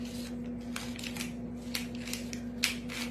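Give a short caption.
A paintbrush dabbing and stroking syrup onto a cake.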